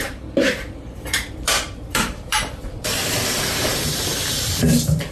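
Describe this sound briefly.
An aluminium pressure cooker and a metal spoon clattering and knocking at a kitchen sink as cowfoot is spooned into the pot.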